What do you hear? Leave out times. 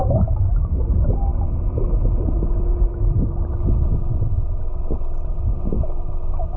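Underwater sound picked up by an action camera held below the surface: a heavy low rumble and water gurgling, with the steady hum of a boat's motor carried through the water.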